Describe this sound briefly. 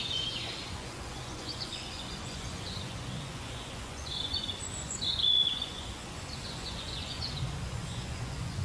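Outdoor woodland ambience: many short small-bird chirps and calls come and go, with a few louder ones, over a steady low rumble.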